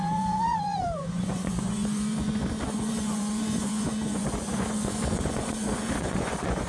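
Snowmobile engine running steadily under way, its pitch edging slightly up, with wind buffeting the microphone. A brief high tone falls away and stops about a second in.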